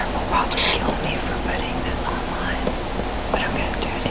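A woman whispering softly, close to the microphone.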